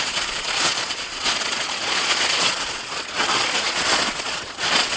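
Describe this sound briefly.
Foil emergency survival blanket crinkling steadily as it is handled.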